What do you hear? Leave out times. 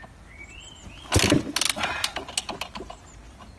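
Yamaha YZ250 two-stroke dirt bike being kickstarted several times: each kick a short clunk as the engine turns over, but it never fires and no running engine follows. The bike will not start.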